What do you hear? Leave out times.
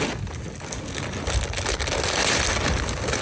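Plastic sheeting crinkling and rustling as it is handled.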